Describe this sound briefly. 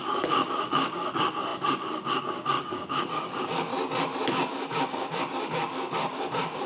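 A hand saw cutting through a small block of wood in quick, steady back-and-forth strokes.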